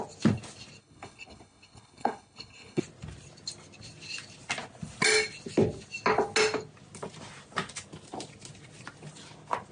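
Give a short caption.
Bread dough being handled and rolled out with a wooden rolling pin on a granite worktop.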